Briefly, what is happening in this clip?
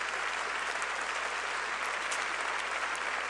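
Audience applauding.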